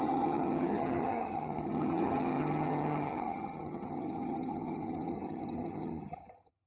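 A 20cc Makita brush cutter engine running just after a recoil start from cold, with the primer pumped and the choke closed. Its revs dip and climb a couple of times, settle lower, then fade and cut off about six and a half seconds in.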